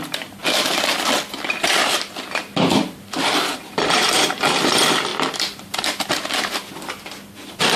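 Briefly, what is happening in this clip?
A clear plastic bag crinkling while small hard plastic Playmobil pieces click and clatter as they are shaken out onto a table.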